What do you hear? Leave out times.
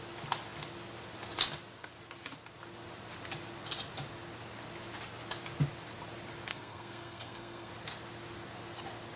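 Scattered light clicks and taps of a circuit board being handled and turned over by hand.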